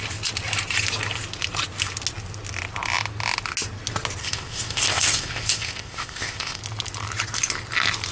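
Green foam-bead molding foam being squeezed and kneaded by hand in its thin plastic tub, giving an irregular run of small snapping and crackling sounds. A faint steady low hum lies underneath.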